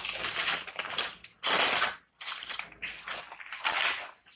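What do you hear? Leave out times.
Irregular bursts of crunching and rustling noise, a dozen or so short spells cut by brief silences.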